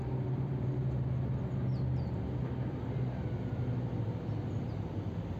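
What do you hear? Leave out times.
Steady low motor hum, with a few faint, short, high bird chirps over it.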